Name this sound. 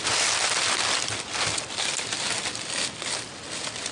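footsteps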